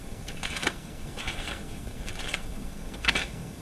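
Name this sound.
rake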